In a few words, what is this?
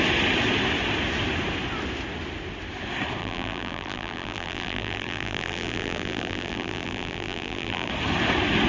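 sea waves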